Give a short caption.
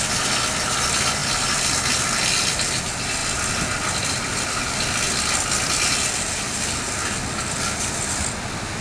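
Hopper dredger's engines and pumps running steadily under a rushing of water.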